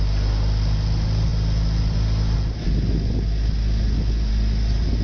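Fishing boat's engine running at a steady pace, a constant low hum with wind and sea noise over it.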